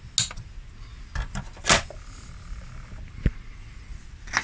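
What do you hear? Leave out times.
Plastic clicks and snaps from handling a Canon i70 portable inkjet printer as its front cover is shut.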